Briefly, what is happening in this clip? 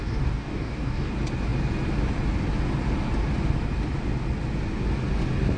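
Steady engine and road noise of a songthaew, a pickup-truck shared taxi, driving along a highway, heard from inside the vehicle.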